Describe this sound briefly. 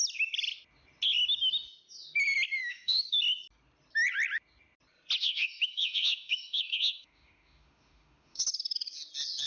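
Orange-headed thrush (anis merah) singing.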